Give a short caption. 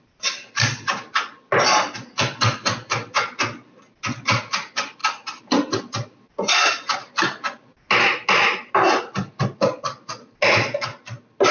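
Knife rapidly chopping fresh parsley on a cutting board, mincing it fine.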